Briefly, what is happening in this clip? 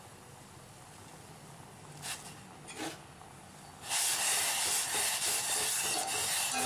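A metal spoon stirs vegetables in a steel pot of hot water, clinking against the pot a few times.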